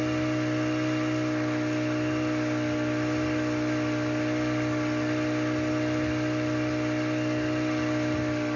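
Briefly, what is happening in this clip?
Towing speedboat's engine running at a steady cruising speed: a loud, constant drone that holds one pitch with no rise or fall.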